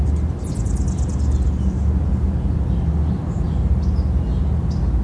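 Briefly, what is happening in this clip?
Outdoor ambience.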